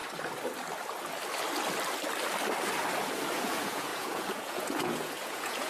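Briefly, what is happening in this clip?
Calm sea waves washing onto a shore.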